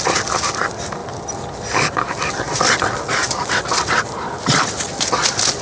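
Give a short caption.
Small knife cutting and scraping into the bark of a birch log in short, irregular strokes.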